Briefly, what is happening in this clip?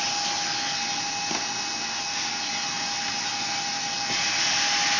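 Zelmer type 338.0 canister vacuum cleaner running steadily, its motor brushes freshly bedded in: a constant high motor whine over the rush of air. The airflow noise swells and eases a few times.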